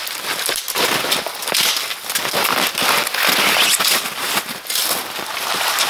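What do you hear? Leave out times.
Dry twigs and dead branches snapping and crackling with irregular sharp cracks, over the rustle of brush being pushed through and steps in snow.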